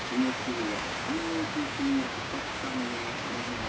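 Heavy rain pouring down in a steady, even hiss. Over it, a low, wavering voice-like sound comes and goes in short phrases.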